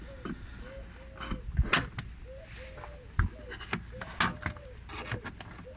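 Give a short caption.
Nut driver clinking and tapping against the metal clamps and screws of a Suzuki Jimny's air filter housing.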